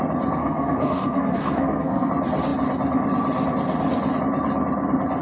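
A steady engine-like hum, with light crinkling of a thin plastic bag as a flexible-leg tripod is slid out of it.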